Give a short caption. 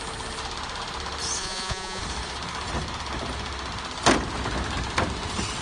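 Garbage truck engine running steadily while its automated side-loader arm picks up a wheeled trash cart.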